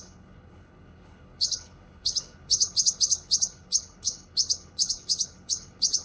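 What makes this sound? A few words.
leafbird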